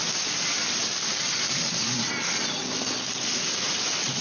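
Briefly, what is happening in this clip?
Dry straw mulch rustling and crackling as it is scattered and trodden on, with many small crackles over a steady hiss. A few faint low tones come through now and then.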